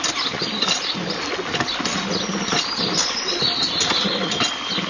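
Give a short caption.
A thin stream of water from a miniature hand-pump spout splashes steadily into a small, full water tank, with high chirps now and then over it.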